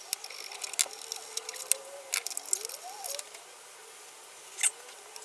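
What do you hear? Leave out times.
Sped-up sound of brushing and handling greasy Shimano Deore XT rear derailleur parts in soapy water. It is fairly faint: scattered scratchy clicks and ticks mixed with short squeaky glides.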